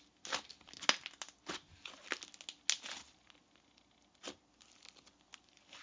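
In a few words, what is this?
slime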